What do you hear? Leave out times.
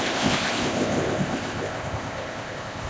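Small sea waves washing and splashing over shoreline rocks with wind, a steady rushing surf that swells and eases.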